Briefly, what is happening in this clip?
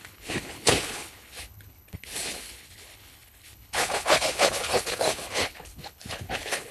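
Irregular rubbing and scraping.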